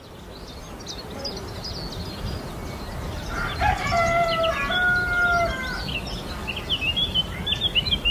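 A rooster crowing once, a drawn-out call about four seconds in, over the high chirping of small birds. The sound fades in from silence.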